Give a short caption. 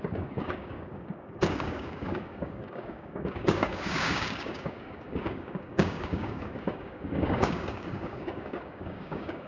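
Fireworks going off overhead.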